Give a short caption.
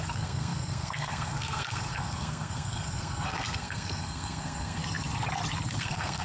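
Hands splashing and groping in shallow muddy water, with sloshing and dribbling and a few sharper splashes.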